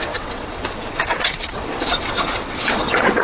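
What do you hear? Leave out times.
Clicks and clinks of a screwdriver and metal engine parts being handled and fitted.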